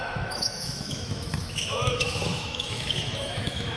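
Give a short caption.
A basketball bouncing repeatedly on a hardwood court in a large, echoing indoor hall, with players' voices calling out at times.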